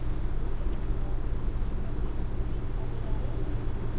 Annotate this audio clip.
Train arriving and departing, Khotkovo station around 18.30 10 Oct 2021
binaural, locomotive, Moscow, passing, railroad, rail-way, region, trains